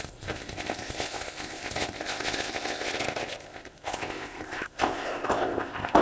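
A plastic bag of dry carp groundbait crinkling as it is emptied into a plastic bucket. This is followed, from a little after three seconds in, by hands stirring the coarse dry mix of groundbait, boiled maize and pellets in scattered rustles and crunches.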